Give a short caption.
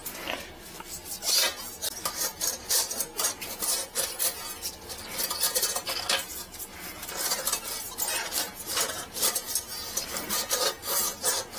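Irregular scraping, rasping and sharp clicks of a metal fishing wire being worked inside a toilet's trap to hook a lost object.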